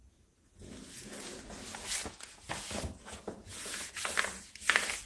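Paper rustling and crackling as a thin crossword magazine is folded back on itself. It starts about half a second in and goes on as a string of crinkles, the sharpest near the end.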